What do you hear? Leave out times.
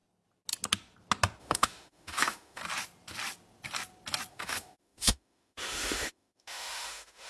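Keyboard cleaning kit in use: the brush and pen tool clicking and tapping against plastic keyboard keys in a quick run of short clicks.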